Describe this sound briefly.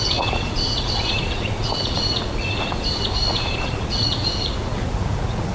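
Wild birds singing.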